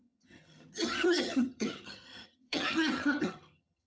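A man coughing in two hard bouts, the first about a second in and the second about three seconds in.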